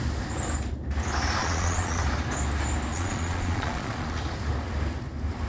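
Pleated retractable insect screen of a folding glass door being drawn across the opening, sliding along its track for a couple of seconds from about a second in, over a steady low rumble.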